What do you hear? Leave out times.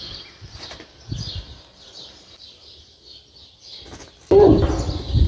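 Small birds chirping faintly at dawn.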